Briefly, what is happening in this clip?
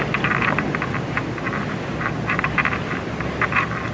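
Footsteps: irregular light taps and clicks.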